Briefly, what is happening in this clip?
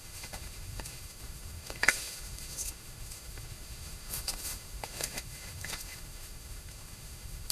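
Rain pattering on a tent and tarp: irregular taps of drops over a steady low rumble.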